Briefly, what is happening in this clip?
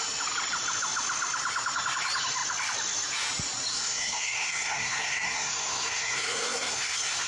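Nature ambience: insects chirping in a steady, fast-pulsing high chorus.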